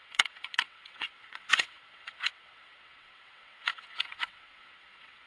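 A run of about ten sharp clicks and taps at irregular intervals: a cluster in the first two and a half seconds, then three close together about four seconds in.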